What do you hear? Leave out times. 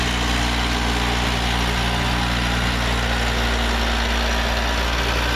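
Water-cooled diesel engine of an Eicher tractor running steadily and loud.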